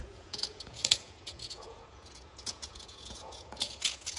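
Irregular light clicks and taps of a small plastic pack of sewing-machine needles being handled on a sewing table, with a sharper click about a second in and a cluster of clicks near the end.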